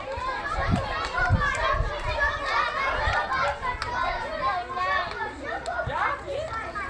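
A large group of young children chattering and calling out at once, many voices overlapping without a break.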